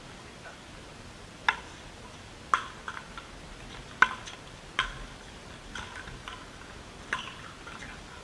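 Sharp hollow pocks of a plastic pickleball off paddles and the court surface: about five at irregular intervals, the loudest about halfway through, over faint outdoor background noise.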